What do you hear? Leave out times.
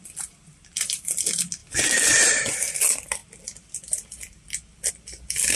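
Clear plastic cling-film wrap crinkling and crackling as fingers pick and pull at it, trying to tear it open while the film stretches without ripping. Scattered crackles.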